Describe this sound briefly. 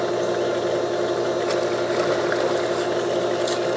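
Water splashing in a swimming pool several times as a child wades through it, over a steady mechanical hum.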